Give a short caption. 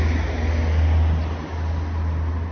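Street traffic: a car passing on the road.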